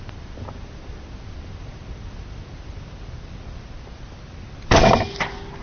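A single suppressed 6.5 Grendel AR-15 carbine shot about five seconds in: a sudden loud crack with a short ringing tail, followed by a faint steady tone.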